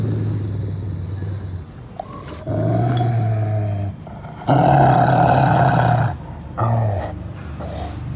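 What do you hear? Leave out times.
Dog growling low and drawn out while its head is rubbed: four grumbles, the third the loudest and the last a short one.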